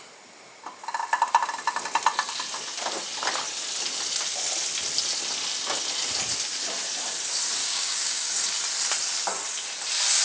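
A knob of butter sizzling as it melts in a hot frying pan, with a light knock just after the start. The sizzle starts about half a second in with crackling and spitting, then steadies into a hiss that gets louder near the end as the pan is tilted to spread the butter.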